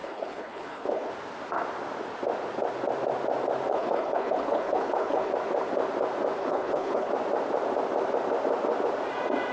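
Distant New Year's Eve bangs: two single reports, then a long rapid string of reports about five a second that fades over some seven seconds, then a few slower, separate reports near the end.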